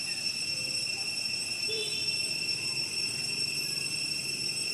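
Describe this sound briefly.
Steady high-pitched insect drone, unbroken throughout, over a low rumbling background.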